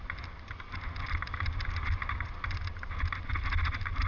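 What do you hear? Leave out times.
Wind buffeting the microphone of a bike-mounted action camera over the rolling crunch and rattle of a mountain bike's tyres on a grassy, stony trail, a continuous low rumble with irregular clicks and crackle.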